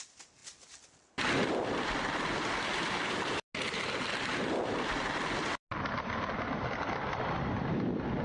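A loud, steady rush and rumble of noise like a storm, starting about a second in and chopped by two abrupt cuts. It is the sound for a tree crashing down in the woods.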